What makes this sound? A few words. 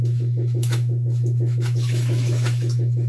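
knife on wood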